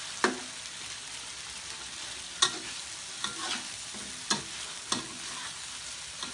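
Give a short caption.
Duck pieces in tomato sauce sizzling in a wok as a metal spatula stirs them.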